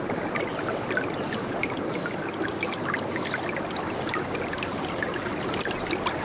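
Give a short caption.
Steady running water, a small stream trickling and burbling with many small splashy ticks and no change in level.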